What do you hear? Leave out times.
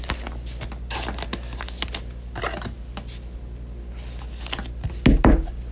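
Trading cards being slid into plastic penny sleeves and a rigid plastic top loader: light scraping, rustling and ticking of card against plastic.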